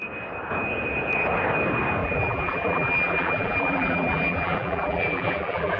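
Jet airplane noise: a steady rushing roar with a high whine held over it, rising in just after the start and easing off near the end.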